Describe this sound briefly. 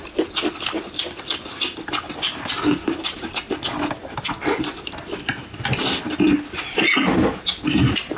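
A person eating dumplings noisily.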